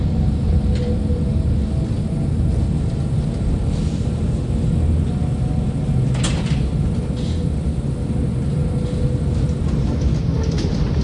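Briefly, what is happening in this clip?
Inside an M23 tram in motion: a steady low rumble of the running tram, with a faint tone above it and a few sharp clicks.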